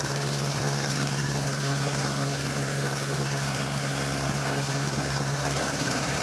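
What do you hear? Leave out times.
Jodel D112 light aircraft's piston engine and propeller running at idle shortly after start.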